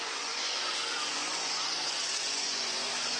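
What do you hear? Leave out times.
A field of dirt-track Pro Stock race cars with V8 engines running hard as they race around the dirt oval. The engine pitch rises and falls as the cars pass and lift for the turns.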